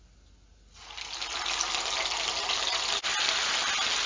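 Curry-marinated chicken pieces going into hot oil in a frying pan: after about a second of quiet, a loud, steady sizzle starts and keeps up, with a brief break about three seconds in.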